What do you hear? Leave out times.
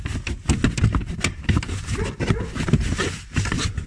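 Hands pushing and patting a plastic trim cover under a car's glovebox to snap it into its clips: irregular knocks, soft thumps and rubbing on the plastic, with a few sharper clicks.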